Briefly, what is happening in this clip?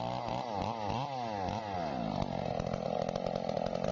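Stihl MS 381 two-stroke chainsaw cutting through a waru tree trunk at full throttle. The engine pitch keeps sagging as the chain digs into the wood and climbing again as it frees up.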